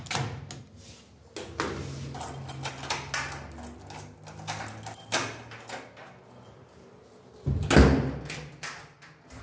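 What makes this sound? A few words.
door lock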